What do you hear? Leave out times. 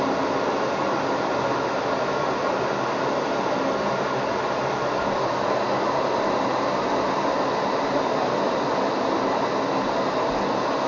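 Handheld hair dryer running steadily, blowing hot air at a balloon; a constant, unchanging rush of fan and airflow noise.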